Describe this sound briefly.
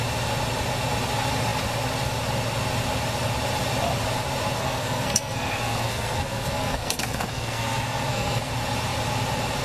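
Portable electric fan running with a steady low hum, with a few light knocks as copper refrigerant tubing is handled and fitted.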